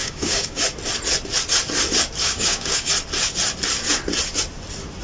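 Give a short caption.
Vielong 24 mm horsehair shaving brush working Mitchell's Wool Fat soap lather over the face, its bristles rubbing wetly over lather and stubble.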